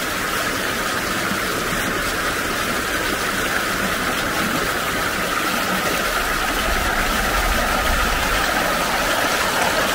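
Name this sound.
river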